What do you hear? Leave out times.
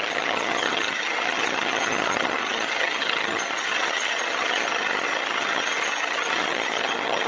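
Truck-mounted borewell drilling rig running under load while drilling, a loud, unbroken din of engine, air compressor and down-the-hole hammer, with air blowing wet rock cuttings out of the hole around the drill pipe.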